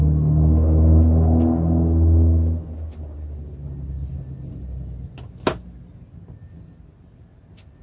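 A low, steady engine drone, like a motor vehicle running close by, fades away about two and a half seconds in. A single sharp knock comes about five and a half seconds in.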